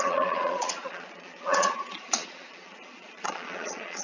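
Computer mouse clicks, a few scattered sharp clicks, with two short steady tones of unknown source: one about a second long at the start, and a brief one just before two seconds in.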